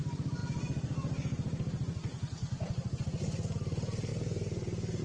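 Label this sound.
motorcycle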